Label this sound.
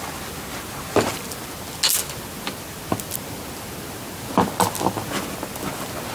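strap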